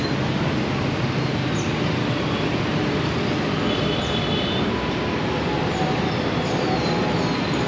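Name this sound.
city ambience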